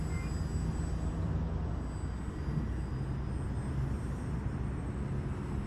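Radio-controlled Extra 3D aerobatic model plane with a 120 cm wingspan flying at a distance, its motor a faint steady drone with a thin high whine, over a low rumble.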